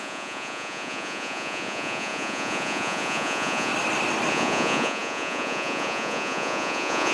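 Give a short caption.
An InterCity 125 (HST) arriving slowly at a platform.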